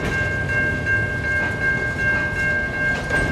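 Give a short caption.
A freight train's boxcars rolling past, their wheels running steadily over the rails with a low rumble.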